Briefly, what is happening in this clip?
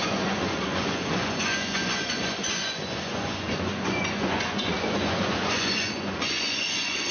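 Freight train of covered hopper cars rolling steadily past, a continuous rumble of steel wheels on rail with clatter over the joints.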